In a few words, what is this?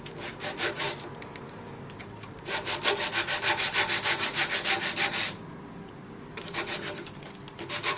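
sanding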